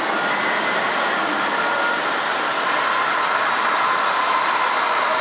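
Steady, even background noise of a large museum exhibit hall around a model railroad layout, with a few faint steady tones over the noise and no single sound standing out.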